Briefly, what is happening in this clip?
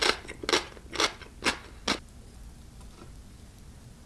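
Close-miked eating sounds: wet chewing of spicy tteokbokki in sauce, with many sharp clicks and short crunches scattered through.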